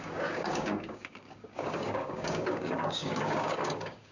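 Rustling and irregular soft knocks of handling noise, from a hand-held camera and a bag of gear being carried.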